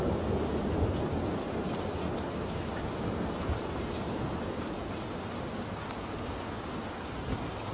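Heavy downpour: a loud, steady rush of rain with a deep rumble beneath it, easing slightly toward the end.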